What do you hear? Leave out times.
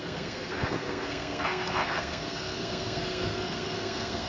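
Steady mechanical hum with several faint steady tones.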